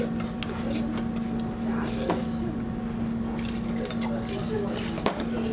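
Noodles being eaten at a restaurant table: scattered clicks of a spoon and chopsticks against ceramic bowls, over background chatter and a steady low hum.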